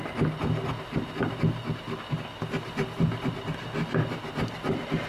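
Bone folder rubbing and scraping along the folded spines of a coptic-stitched notebook's signatures, flattening their rounded folds square. A faint run of short, irregular scrapes and taps, a few of them louder.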